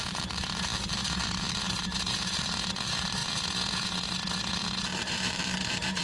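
Wire-feed (MIG-type) welder arc crackling and sizzling steadily as a bead is laid on a steel hitch receiver, the sound shifting slightly about four and a half seconds in.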